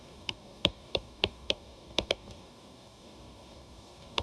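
Light, sharp taps of a stylus tip on a tablet screen during handwriting. There are about eight irregular clicks in the first two and a half seconds, a pause, then two more near the end.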